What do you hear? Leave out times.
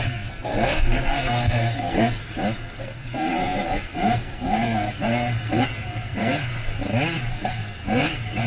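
Off-road dirt bike engine ridden hard, the revs rising and falling constantly through the throttle, with frequent knocks and clatter from the bike over rough ground.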